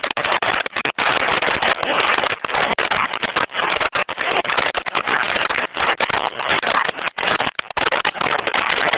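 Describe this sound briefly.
Wind buffeting the microphone of a camera mounted on a moving motorcycle: a loud, rough rushing that keeps cutting in and out.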